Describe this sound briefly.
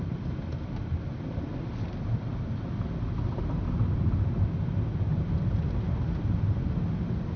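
Automatic car wash heard from inside the car's cabin.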